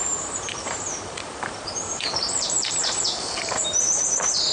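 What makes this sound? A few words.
chirping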